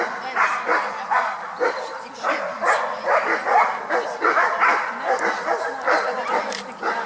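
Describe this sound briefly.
Dogs barking, yipping and whining, almost without pause.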